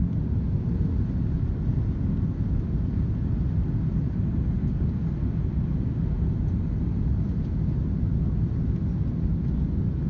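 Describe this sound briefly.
Steady low roar of an Airbus A330-200's engines and airflow heard from inside the passenger cabin during the descent to landing, with flaps extended.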